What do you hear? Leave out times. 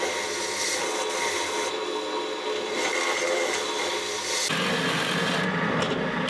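Benchtop pillar drill running, its stepped drill bit cutting holes through the thin steel wall of a beer can, with a steady motor hum under scraping and grinding.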